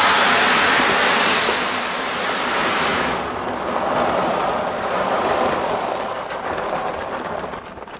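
Unpopped popcorn kernels pouring from a large bag into the corn bin of a Cretors Mach 5 popper: a steady rushing hiss, brightest for the first three seconds or so, then duller, tailing off near the end.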